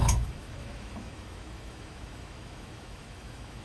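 Airbrush air compressor running with a steady hum and hiss, then cutting off with a click a fraction of a second in. After that there is only faint room tone.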